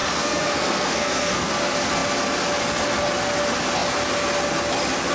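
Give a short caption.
Taiwan Railway E1000 push-pull electric train moving off, its traction equipment whining in a tone that climbs in two steps as it gathers speed, over a steady rumble of wheels on rail.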